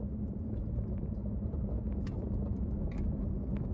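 Steady low rumble of a car's engine and road noise heard inside the cabin while driving, with a faint steady hum underneath.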